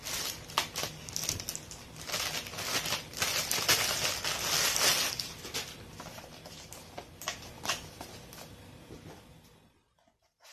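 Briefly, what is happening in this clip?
Unboxing handling noise: a plastic accessory bag crinkling and rustling, with many small clicks and taps of parts and packaging.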